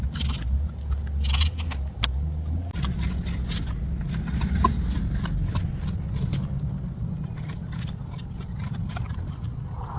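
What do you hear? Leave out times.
Kitchen knife slicing raw meat on a banana leaf.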